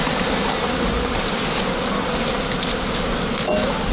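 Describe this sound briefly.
Honeybees buzzing steadily around an opened hive frame, with scattered short clicks and scrapes as a knife cuts through the wax honeycomb.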